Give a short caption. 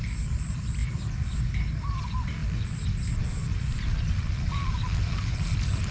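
Small animal calls repeating at an even pace over a low wind rumble on the microphone.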